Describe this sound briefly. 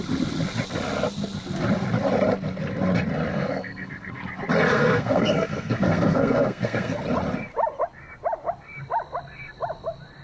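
Brown bear (Caucasian subspecies) growling.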